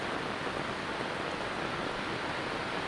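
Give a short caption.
Heavy rain falling steadily, a dense even hiss.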